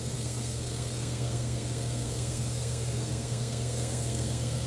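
Air spray gun hissing steadily as it lays primer on a truck's fender, then cutting off suddenly as the trigger is released at the end, over a steady low hum.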